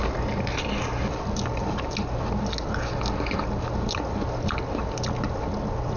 Sound effects > Human sounds and actions
FOODEat-Blue Snowball Microphone Apple, Bite, Chewing Nicholas Judy TDC
Biting into an apple and chewing.
Blue-Snowball, human, foley